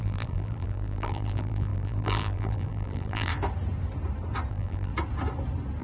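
Ratchet spanner clicking in short strokes, roughly one a second, as bolts are tightened up by hand. A steady low hum runs underneath.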